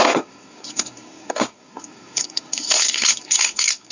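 A few scattered clicks and taps as a trading-card pack is handled, then from about two and a half seconds in a run of crackly tearing as its foil wrapper is pulled open.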